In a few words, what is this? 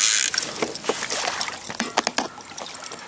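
fishing reel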